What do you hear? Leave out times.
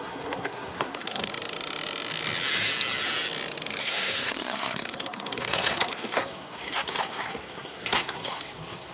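Sea water rushing and splashing against the hull of a sailing kayak under way.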